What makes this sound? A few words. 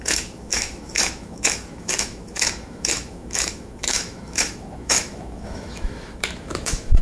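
pepper grinder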